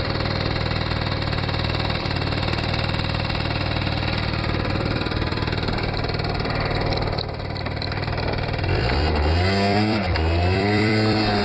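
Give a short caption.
Small motor scooter engine running steadily with an even hum.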